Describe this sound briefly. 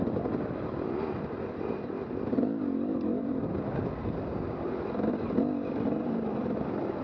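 Dirt bike engine running continuously while riding a rough forest trail, heard from on the bike, its pitch rising and falling as the throttle opens and closes.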